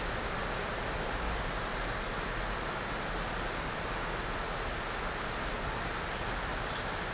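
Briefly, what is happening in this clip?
Ride noise of a moving passenger train heard from inside the car: wheels on the rails give a steady rush.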